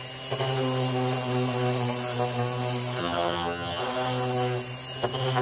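Bosch random orbital sander running steadily, its sanding disc working along the top edges of a small pine box to smooth them. The motor gives a steady hum that dips briefly now and then as the sander is moved and pressed on the wood.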